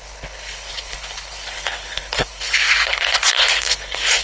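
Paper pages rustling and crackling as a book is leafed through, beginning a little over halfway in after a quiet spell.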